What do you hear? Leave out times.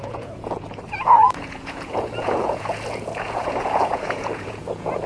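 Children's high voices calling and squealing.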